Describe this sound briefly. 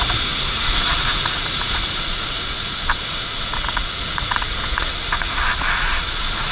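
Steady high outdoor hiss.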